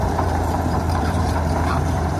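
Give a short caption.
Diesel engine of heavy earthmoving machinery running steadily, its pitch wavering slightly as the load changes.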